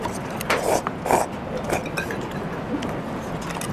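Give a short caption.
Spoons and chopsticks clinking against bowls and a pot while eating stew, with scattered sharp clinks over a steady background.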